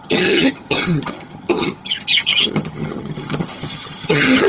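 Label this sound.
cough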